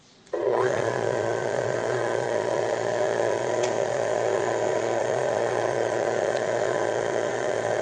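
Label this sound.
machine hum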